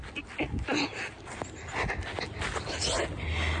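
A person panting close to the microphone: short, quick breaths about three a second, as after exertion.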